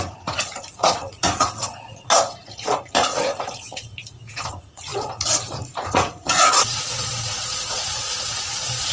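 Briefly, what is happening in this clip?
A steel spoon scraping and knocking against an aluminium pan while thick masala, and later raw chicken pieces, are stirred in it, over a steady hiss.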